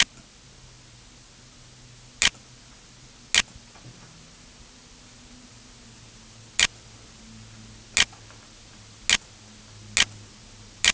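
Computer mouse button clicking: eight sharp single clicks at irregular intervals, a few seconds apart at first and then about one a second near the end.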